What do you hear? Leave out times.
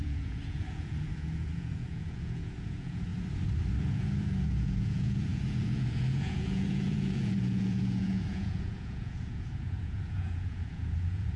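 Street traffic.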